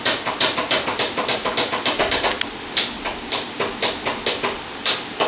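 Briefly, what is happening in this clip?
Toggle switches on a home-made wiring practice board being flipped over and over.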